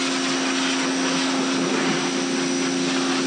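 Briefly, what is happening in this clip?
A 2200 PSI pressure washer running: the steady hum of its motor and pump under the hiss of the water jet.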